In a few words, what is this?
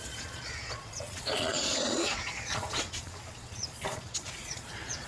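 pouring liquid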